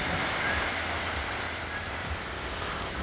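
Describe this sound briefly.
Small waves washing onto a sandy shore.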